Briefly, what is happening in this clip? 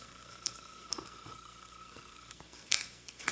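Plastic-sleeved trading cards being handled.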